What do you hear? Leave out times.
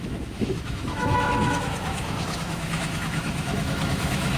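ALCO 251 diesel engine of a WDM3A locomotive hauling a passenger train, its rumble growing steadily louder as it approaches.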